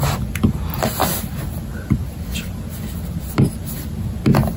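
A stylus tapping on an iPad's glass touchscreen: a handful of light, separate taps over quiet room hiss, the two sharpest near the end.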